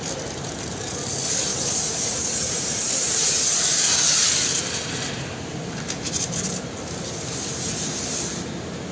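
Water spraying from a hose onto a foam-covered motorcycle: a steady hissing spray that grows louder about a second in, then eases back about four and a half seconds in.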